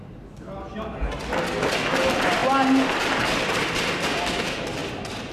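Snooker crowd cheering and applauding with scattered shouts, rising about a second in and fading slowly toward the end, in reaction to a red being potted.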